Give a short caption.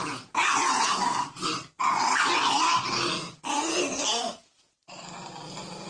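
Play growling from a French bulldog and a Staffordshire bull terrier tussling over a toy.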